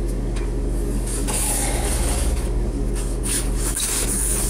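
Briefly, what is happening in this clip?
Handling noise from a FIMI Palm pocket gimbal camera being turned over in the hands: a few short rubbing and scraping sounds of fingers on its plastic body, over a steady low hum.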